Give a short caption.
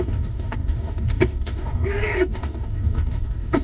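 Newborn puppies whimpering.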